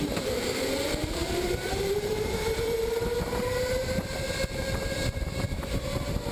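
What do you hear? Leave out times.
Electric go-kart motor whining under the rush of tyres and wind.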